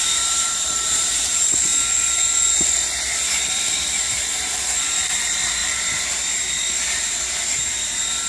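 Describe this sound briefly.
Handheld electric shaver running steadily against a man's cheek and jaw, cutting off beard hair, with a constant high-pitched motor whine.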